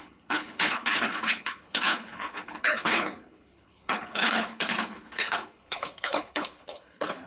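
Wooden chopsticks scraping and tapping in a stainless steel pot while a metal steamer tray is moved about, clinking and knocking against it: an irregular run of clicks, knocks and short scrapes.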